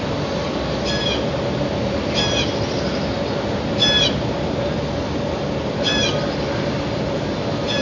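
A bird calling over and over: five short calls with a few stacked pitches, spaced about one and a half to two seconds apart, over a faint steady hum.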